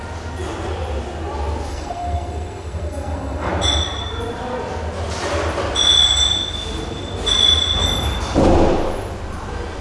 Berlin, Urbanstr., Nachbarschaftshaus - entry hall
entry hall ambiance
Berlin, Germany